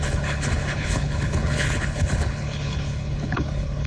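Paper shop towel rubbing and scrunching against a brake master cylinder reservoir as it is wiped down, with one sharp click about three and a half seconds in.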